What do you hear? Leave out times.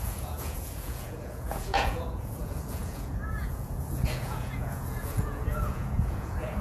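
Steel sparring swords, a rapier and a jian, clashing in a dozen or so sharp, short impacts scattered irregularly.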